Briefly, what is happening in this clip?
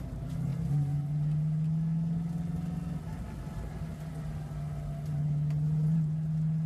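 A 1971 Ford Maverick's engine running hard around an autocross course: long stretches at steady revs, broken several times by short dips and rises in pitch as the throttle is lifted and reapplied.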